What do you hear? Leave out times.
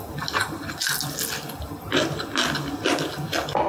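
Close-miked chewing of a mouthful of braised short ribs and rice.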